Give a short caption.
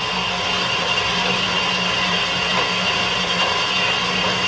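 Horizontal metal-cutting band saw running steadily as its blade cuts through a clamped workpiece, a constant low motor hum with a steady high whine from the blade.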